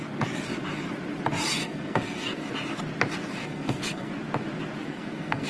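Chalk writing on a chalkboard: a string of sharp, irregular taps of the chalk striking the board, with a short scratchy stroke about a second in.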